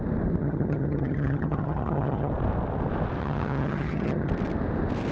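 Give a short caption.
Wind rushing over the microphone of a keychain camera mounted on a soaring RC glider's wing: a steady, heavy wind noise.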